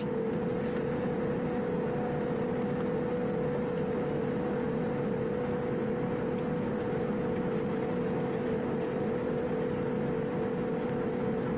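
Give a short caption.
Cabin noise inside an Airbus A310 airliner in descent: a steady engine drone with a constant low hum and the rush of air, unchanging throughout.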